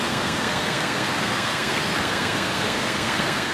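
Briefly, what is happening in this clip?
Heavy tropical rain together with a swollen, fast-flowing river rising after about an hour of rain, heard as a continuous even rushing hiss.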